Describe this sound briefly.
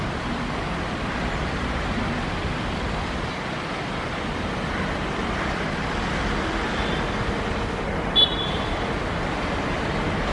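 Steady rumble of a WAP-7 electric locomotive and its passenger train approaching, mixed with road traffic noise.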